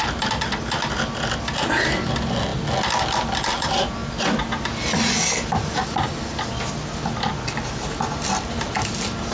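Cutting into a deer's leg by hand: scattered clicks, taps and scrapes, with one longer scraping stroke about four and a half seconds in.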